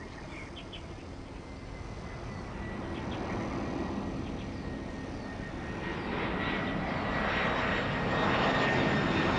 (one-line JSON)
{"title": "中華路, Dayuan Dist., Taoyuan City - The plane flew through", "date": "2017-08-18 15:47:00", "description": "Landing, The plane flew through, traffic sound, birds sound\nZoom h2n MS+XY", "latitude": "25.07", "longitude": "121.21", "altitude": "24", "timezone": "Asia/Taipei"}